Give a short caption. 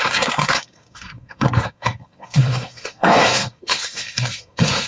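Wrappers of 2013 Platinum football card packs being torn open and crinkled by hand, in irregular bursts with short pauses between.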